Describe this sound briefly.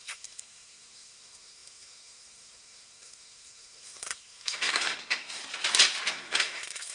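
Self-adhesive foam sheet being handled and pressed onto a flap of the BMW E30 heater unit's hard plastic housing.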